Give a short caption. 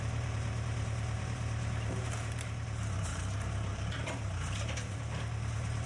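Case backhoe loader's diesel engine running steadily while the backhoe bucket tears into a wooden garage roof. Timber cracks and splinters several times over the engine.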